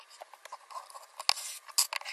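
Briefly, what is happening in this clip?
Plastic MathLink linking cubes clicking and rattling in the hands.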